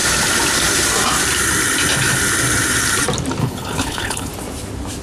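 Kitchen tap running into a sink for washing up, stopping abruptly about three seconds in, followed by a few faint clicks.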